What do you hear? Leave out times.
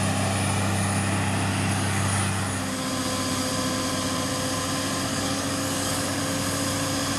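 John Deere 8800i self-propelled forage harvester chopping crop under load: a loud, steady machine drone with a deep hum and a thin high whine.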